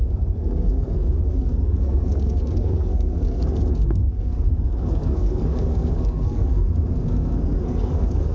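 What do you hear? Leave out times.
Toyota GR86 on the move: a steady, deep rumble of its 2.4-litre flat-four engine mixed with road and tyre noise, with faint scattered ticks over it.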